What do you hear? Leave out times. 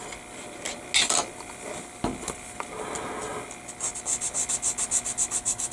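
Sanding stick rubbed quickly back and forth over a small plastic model part, in short bursts of rapid scraping strokes.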